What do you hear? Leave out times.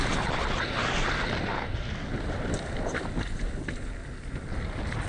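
Wind buffeting the microphone of a camera on a mountain bike riding downhill on a dirt forest trail, a steady low rumble of air and tyres on the ground. Scattered sharp knocks and rattles from the bike over bumps.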